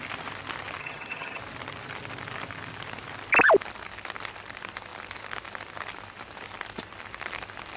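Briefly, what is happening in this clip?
Steady rain ambience.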